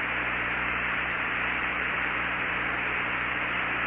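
Steady hiss of the Apollo 17 air-to-ground radio channel, cut off above the upper mids, with a faint low hum under it.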